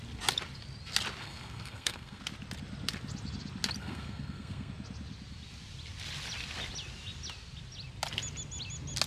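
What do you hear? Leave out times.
Crisp snapping and crackling of broccoli leaf stalks being broken and trimmed by hand, in irregular sharp snaps. Birds chirp in the background.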